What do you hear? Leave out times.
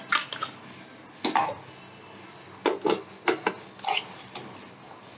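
Metal spoon clinking and scraping against a stainless-steel bowl and mixer-grinder jar in an irregular string of sharp clinks, as ginger-garlic-chilli paste is scraped out onto raw chicken and mixed in.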